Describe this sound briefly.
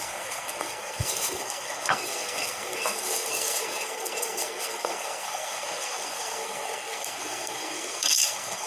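A metal fork stirring and tossing palabok noodles in an aluminium foil tray.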